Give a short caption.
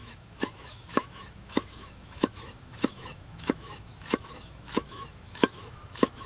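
Meat cleaver chopping on a thick round wooden chopping block.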